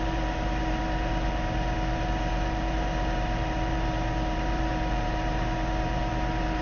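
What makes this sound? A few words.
truck engine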